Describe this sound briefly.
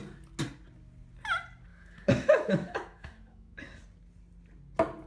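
A string of short vocal bursts: laughter mixed with gasping, hiccup-like breaths from a person whose mouth is burning from a spoonful of chili powder.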